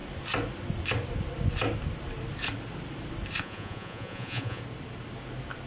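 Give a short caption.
Kitchen knife slicing carrot on a plastic cutting board, a short sharp tap with each cut.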